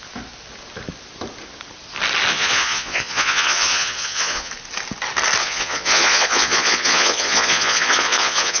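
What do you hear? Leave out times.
Clear plastic packaging being handled and crumpled, crinkling and crackling irregularly.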